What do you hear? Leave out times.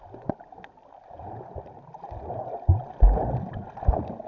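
Muffled underwater sound of water sloshing and gurgling around a submerged camera, with scattered knocks and bumps against the camera's case.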